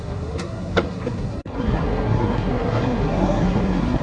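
Steady low rumbling noise, with a couple of sharp metal clicks around half a second in as the rescue boat's davit release hook is handled. The noise breaks off sharply about 1.4 s in and goes on denser and louder.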